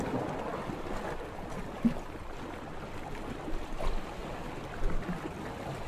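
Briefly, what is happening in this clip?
Ocean waves.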